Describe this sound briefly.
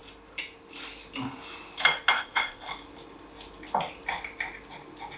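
Steel knife and fork clinking and scraping on a ceramic plate while cutting through crusty toast, a string of short clicks and scrapes.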